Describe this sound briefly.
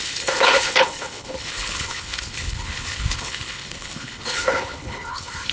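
Asparagus and tomato frying in a hot pan, a steady sizzle with a few sharp knocks of a utensil against the pan.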